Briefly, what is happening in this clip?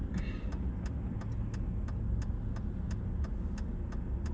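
Car driving, heard from inside the cabin: steady low engine and road rumble throughout.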